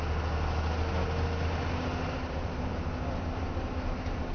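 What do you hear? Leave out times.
Engine and road noise of a moving bus heard from inside the cabin: a steady low drone with rumbling tyres, the engine note shifting a little as it changes speed.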